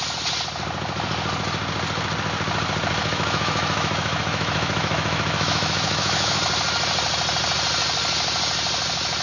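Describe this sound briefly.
Homemade bench circular saw driven by a single-cylinder diesel engine, the engine running with a steady fast knocking beat.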